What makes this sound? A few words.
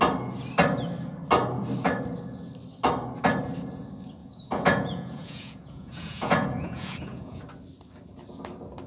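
ferry hauling gear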